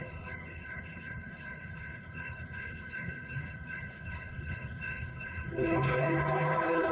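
A railroad crossing bell rings steadily at a lowered-gate crossing. About five and a half seconds in, the horn of an approaching Union Pacific freight train's lead locomotive, a GE AC44CW, sounds loudly as a steady chord and keeps blowing.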